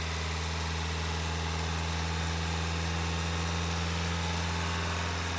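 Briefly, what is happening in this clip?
Nissan Qashqai diesel engine running steadily.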